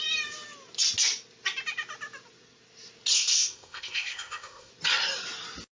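Kitten meowing several times, with short harsh noisy sounds between the calls.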